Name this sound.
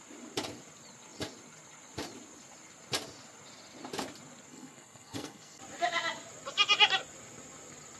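goat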